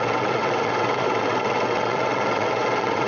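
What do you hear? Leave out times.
8mm film projector running steadily, its motor and film-advance mechanism making a constant mechanical hum that does not change with the picture.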